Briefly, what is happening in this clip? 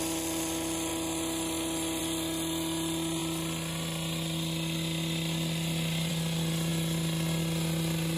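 Two-stroke gas cut-off saw running at high revs, cutting into the concrete of an old septic tank.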